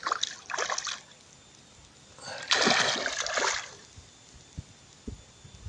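A fish splashing at the water surface beside a kayak: a couple of short splashes, then a bigger, louder splash about two and a half seconds in as it thrashes and dives. A few low knocks follow near the end.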